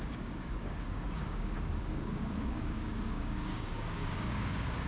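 City street traffic: motor vehicles running and passing close by, a steady low engine rumble that swells slightly, with a brief hiss a little before the end.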